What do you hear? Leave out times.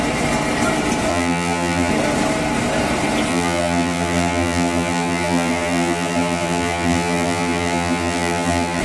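Steady drone of a John Deere tractor engine held at constant speed, driving a mobile apple press. Faint crowd chatter sits behind it.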